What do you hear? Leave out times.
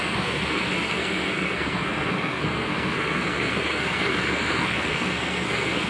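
Combine harvester running while its unloading auger pours threshed paddy into a steel tractor trolley.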